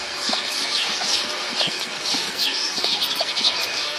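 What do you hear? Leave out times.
Muffled hoofbeats of a ridden horse cantering on a sand arena, with birds chirping and trilling steadily.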